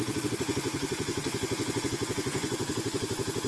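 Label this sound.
ATV engine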